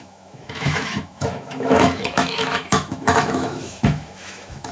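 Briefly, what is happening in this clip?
Plastic K'nex rods and connectors clicking as they are snapped together, about six sharp clicks spread out among smaller ones.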